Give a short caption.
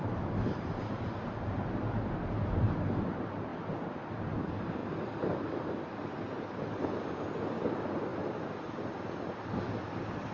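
Boeing 787-9 jet engines at take-off thrust as the airliner lifts off and climbs away.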